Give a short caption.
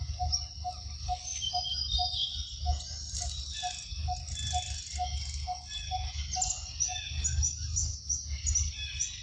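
Forest birds chirping and calling, some calls sliding down in pitch, over a steady high insect drone and a low rumble.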